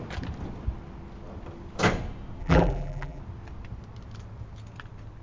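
Daihatsu Rocky's door being opened: a sharp click of the handle and latch about one and a half seconds in, then a louder clunk half a second later as the door comes open, with a few faint clicks of handling around them.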